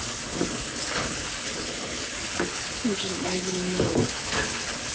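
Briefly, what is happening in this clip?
Food sizzling steadily in a wok over a portable gas burner, with a metal spatula clinking and scraping against the wok a few times.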